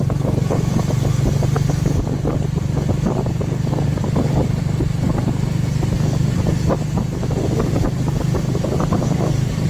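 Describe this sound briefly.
Small motorcycle engine running steadily while riding, with a constant low hum. Irregular wind buffeting on the microphone is mixed in.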